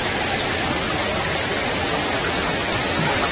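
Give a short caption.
Water of a flowing stream making a steady, even rush.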